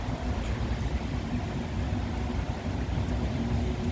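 Steady low rumble of an Irish Rail InterCity Railcar diesel multiple unit idling at the platform, with a faint, even engine hum over it.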